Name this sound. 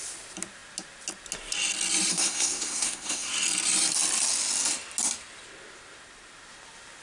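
marble run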